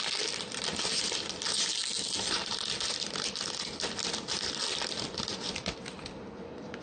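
A trading-card pack wrapper being torn open and crinkled, a quick run of crackling and tearing that stops about six seconds in.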